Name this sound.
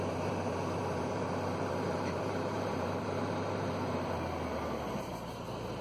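drilling rig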